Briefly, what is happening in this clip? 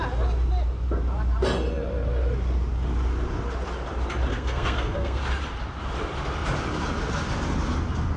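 A heavy vehicle engine idling with a strong low rumble. After a cut, a long run of regular sharp metallic clicks and rattles from a worker freeing the lashing at the crane's wheel, typical of a chain binder's ratchet being worked loose.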